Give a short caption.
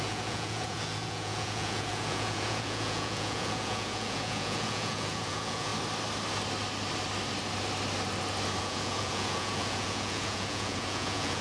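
Cessna 172 Skyhawk's piston engine and propeller droning steadily in cruise flight, heard inside the cabin with the rush of airflow.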